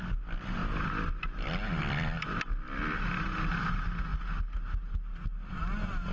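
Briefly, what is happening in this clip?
Motocross bike engine heard from on board, revving up and down repeatedly as the rider accelerates and shifts around a dirt track, with wind noise and frequent sharp knocks and clatters.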